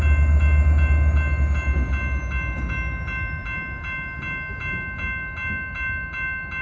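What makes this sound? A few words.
diesel locomotive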